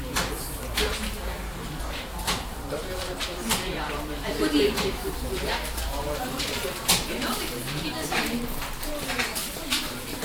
dresden, königsbrücker straße, in the post office
morning time in a local post office
soundmap d: social ambiences/ listen to the people - in & outdoor topographic field recordings